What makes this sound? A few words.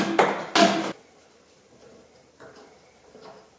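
car parts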